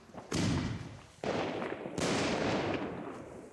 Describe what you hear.
firework background 01
Ambient firework sounds
ambient, bang, boom, destroy, explosion, firework, fire-works, fireworks, long, wide